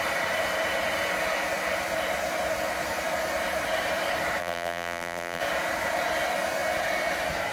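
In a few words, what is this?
hair dryer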